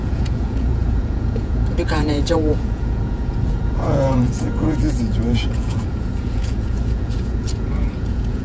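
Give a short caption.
Steady low rumble of a car sitting in traffic, heard from inside the cabin.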